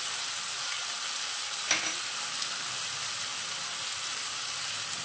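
Eggplant strips frying in hot oil in a kadai: a steady sizzle, with a single sharp click about two seconds in.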